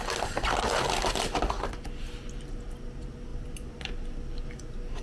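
Typing on a computer keyboard: a quick run of key clicks for about two seconds, then only a few scattered clicks over a faint steady hum.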